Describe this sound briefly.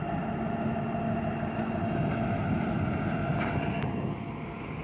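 Union Pacific diesel freight locomotives running past close by, a dense steady rumble of engines and rolling wheels.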